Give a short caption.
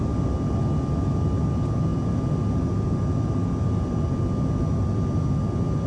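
Steady cabin noise inside a Bombardier CRJ-900 in flight: a deep rush and drone from its rear-mounted GE CF34 turbofans and the airflow, with a constant high whine over it.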